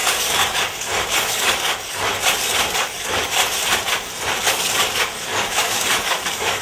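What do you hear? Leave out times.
Power looms running.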